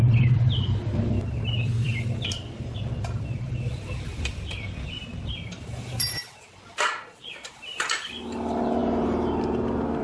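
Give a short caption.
Outdoor ambience.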